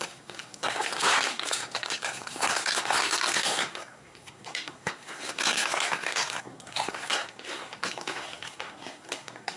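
Plastic snack bag crinkling as it is handled and opened, in repeated bursts with short pauses.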